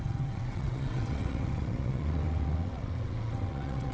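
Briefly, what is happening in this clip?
Steady low rumble of a motor vehicle engine running close by, with people talking over it.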